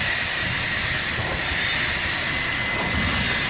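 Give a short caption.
NSWGR C36 class 4-6-0 steam locomotive 3642 moving slowly in reverse, its steam hissing steadily.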